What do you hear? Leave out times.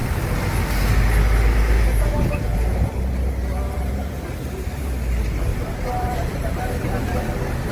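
Low, steady rumble of a bus engine and surrounding road traffic in slow, congested driving, with indistinct voices in the background.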